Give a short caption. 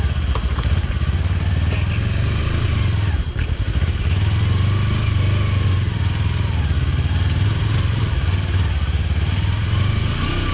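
Motorcycle engine running while riding, its note rising and falling with the throttle.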